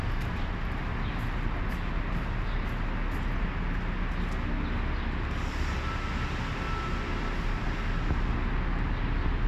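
Downtown street ambience: steady traffic noise with a low rumble, growing more uneven near the end as wind buffets the microphone.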